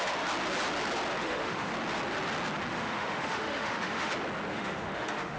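Several racing aircraft passing low around the course: loud, steady engine noise that begins to fade about four and a half seconds in.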